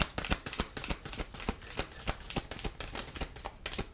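A deck of large oracle cards shuffled by hand, the cards slapping and sliding against each other in a quick run of short snaps, about five a second.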